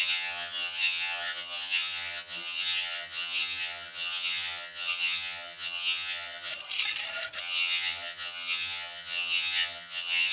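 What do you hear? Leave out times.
A chef's knife blade being drawn back and forth across a whetstone: a scraping rub repeated in a steady rhythm of strokes.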